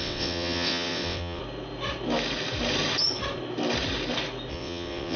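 Industrial sewing machine stitching along narrow fabric strips, a fast continuous run of needle strokes.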